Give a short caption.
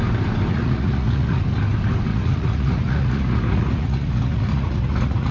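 A car engine idling with a steady low rumble.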